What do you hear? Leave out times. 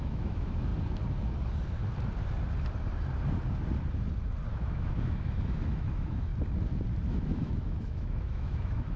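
Wind buffeting the microphone of a camera on a moving bicycle: a steady low rumble.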